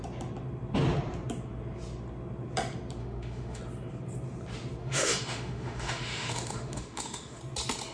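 A few scattered knocks and clicks from handling a knife and utensils at the counter, the loudest about half a second in and again past the middle, over a steady low hum.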